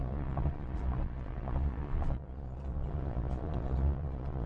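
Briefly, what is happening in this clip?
Steady low rumble inside a car, as of the engine or air blower running, with scattered small clicks on top. The level shifts a few times.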